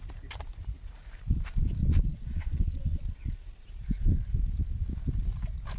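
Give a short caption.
Wind buffeting a phone microphone: a low rumble that rises and falls in gusts, with a few sharp clicks.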